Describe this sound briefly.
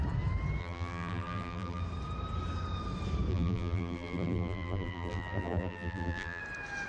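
A siren wailing.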